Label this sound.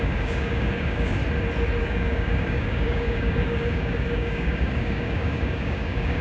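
subway train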